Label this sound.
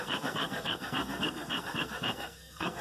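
panting animal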